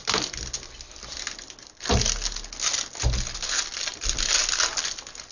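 Clear plastic wrapper of a trading card pack crinkling and tearing as it is opened by hand, with irregular rustles and a few louder handling bumps as the card stack is pulled out.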